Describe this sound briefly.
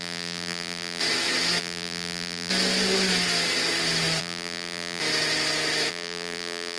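Homemade ion thruster running on its high-voltage supply, with corona discharge at the electrodes.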